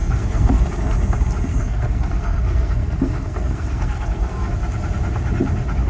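Car rolling slowly along a gravel road, heard from inside the cabin: a steady low rumble with faint scattered ticks of gravel under the tyres.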